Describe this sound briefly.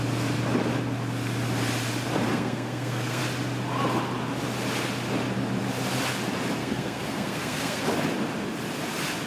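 A cabin cruiser's engine drones steadily as the hull pushes through choppy water, with splashing spray and wind buffeting the microphone.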